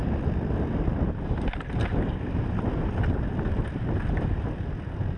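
Wind buffeting the camera microphone and tyre noise of a mountain bike rolling fast over a dry dirt singletrack, a steady low rumble. A few sharp clicks of trail chatter about one and a half seconds in.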